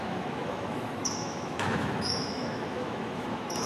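Basketball game in a gym: sneakers squeak on the court several times over a steady crowd murmur, with a ball bouncing about two seconds in.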